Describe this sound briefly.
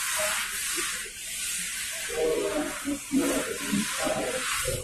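A blackboard being wiped with a duster.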